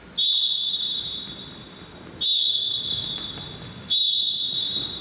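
Sports whistle blown three times in short, sharp blasts about two seconds apart, each echoing in a gymnasium.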